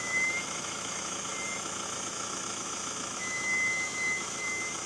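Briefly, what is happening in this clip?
Vehicle engines idling steadily.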